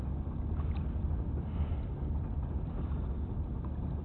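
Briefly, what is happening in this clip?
Steady low rumble of wind buffeting the microphone, with a few faint small ticks.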